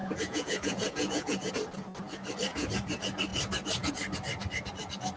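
Colored pencil scratching on paper in quick back-and-forth shading strokes, several a second, stopping shortly before the end.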